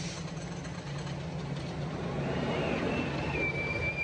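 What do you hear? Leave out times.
GCI roller coaster train running past on its track: a rolling rumble that swells as it passes.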